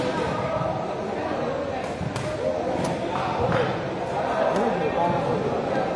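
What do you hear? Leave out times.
A sepak takraw ball being kicked and bouncing on the court floor: several sharp smacks over the steady chatter of a crowd, echoing in a large hall.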